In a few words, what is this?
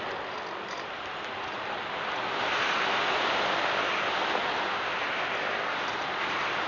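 wind noise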